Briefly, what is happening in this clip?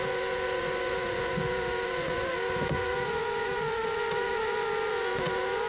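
Eachine Racer 250 quadcopter's motors and propellers whining steadily in flight, the pitch wavering slightly with throttle.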